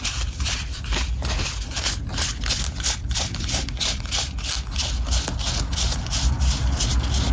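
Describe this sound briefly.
Cardboard game cards being fanned out by hand through a thick deck.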